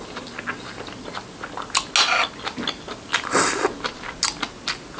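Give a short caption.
Close-miked mukbang eating sounds: chewing soft yong tau foo in sauce, with many short sharp mouth smacks and clicks. There are a few louder wet slurps from the spoon.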